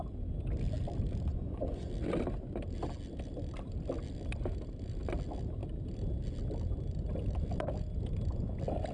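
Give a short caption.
Handling noises on a fishing kayak: scattered knocks and clicks on the hull over a steady low rumble.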